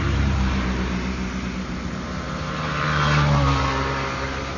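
A motor vehicle engine running and passing close by, swelling to its loudest about three and a half seconds in, its pitch dropping a little as it goes away.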